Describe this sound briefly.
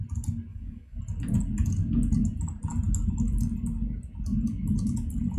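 Fast typing on a computer keyboard, a rapid stream of key clicks and thuds, broken by a few brief pauses.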